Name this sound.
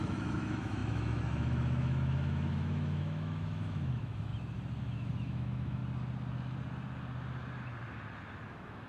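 diesel locomotive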